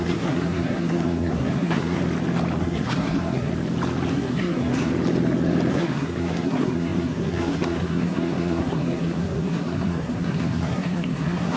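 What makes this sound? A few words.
ship engine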